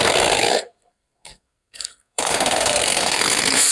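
Protective film being peeled off a clear plastic sheet, in two long, loud pulls: the first ends about a second in, the second starts a little after halfway and runs almost to the end.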